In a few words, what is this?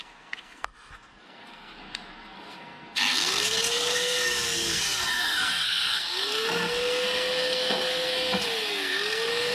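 angle grinder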